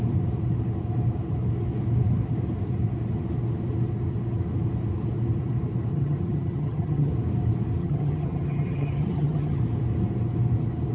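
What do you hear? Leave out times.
Mercedes-Benz Actros 1853 truck driving at a steady cruise on the motorway with an empty semi-trailer: an even, deep engine drone mixed with road and tyre noise, with a thin steady high whine over it.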